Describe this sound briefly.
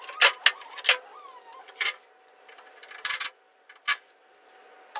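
Locking clamps being released and pulled off a steel corner guard: a string of sharp, irregular metal clicks and snaps, about a dozen.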